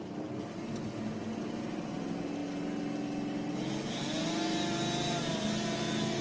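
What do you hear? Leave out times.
Two-stroke chainsaw felling a tall conifer.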